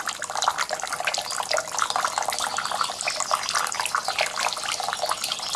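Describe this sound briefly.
A thin stream of water from a small tabletop fountain falling onto smooth stones and into the shallow pool below, a steady, continuous fine splashing.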